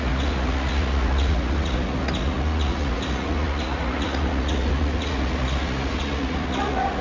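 Distant helicopter flying overhead, its rotor and engine giving a steady low drone. Short high ticks repeat about two or three times a second over it.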